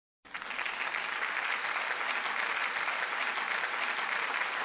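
Applause, many hands clapping in a dense, steady patter that starts suddenly about half a second in.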